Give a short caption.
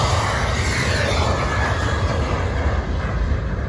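Twin CFM56-7B turbofans of a Ryanair Boeing 737-800 at take-off power as the jet rolls and lifts off.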